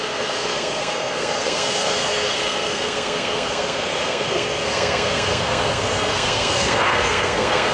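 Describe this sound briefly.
Jet engines at taxi power: the steady rush and thin whine of a large business jet's twin rear-mounted turbofans.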